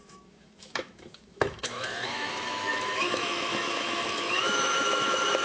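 Electric stand mixer switched on about one and a half seconds in after a couple of sharp knocks, its motor whine stepping up in pitch a few times as the speed is raised while the flat beater works thick batter in the steel bowl.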